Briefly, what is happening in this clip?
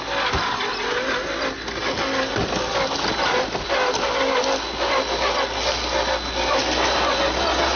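Cross RC Demon scale crawler running, its electric motor and metal-geared aluminium G2 transmission whining with a pitch that wavers up and down as the throttle changes.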